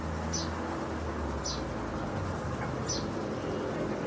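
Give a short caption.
A steady low motor rumble.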